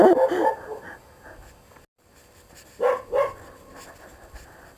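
Dog barking at a stranger, with two short barks about three seconds in.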